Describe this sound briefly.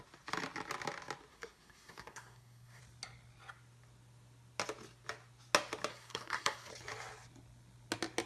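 Metal spoon stirring a soapy water mixture in a plastic container, with irregular clinks, taps and scrapes against the plastic.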